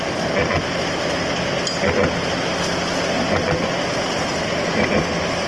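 Milling machine cutting a worm thread into a metal shaft with a disc form cutter: a steady machining drone that swells with a heavier cutting noise about every second and a half.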